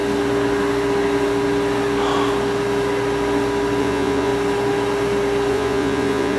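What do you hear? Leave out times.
Steady electrical hum made of two low tones over a faint hiss.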